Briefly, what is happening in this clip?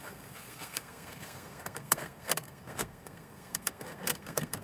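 Irregular clicks, taps and rustling as an LED wire tied to a zip tie is worked through a car's front door panel behind the interior handle.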